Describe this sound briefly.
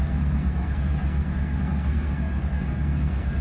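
Nor Star 950 motor cruiser's engine running steadily under way, a constant low drone heard from inside the wheelhouse, with a few faint knocks here and there.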